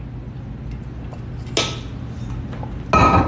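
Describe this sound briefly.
Kitchen clatter of dishes and metal prep bowls being knocked and set down on a counter: a few separate sharp knocks.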